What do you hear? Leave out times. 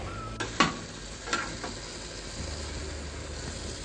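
A spoon stirring and scraping chunks of fish in a coated frying pan, knocking against the pan now and then, over a sizzle.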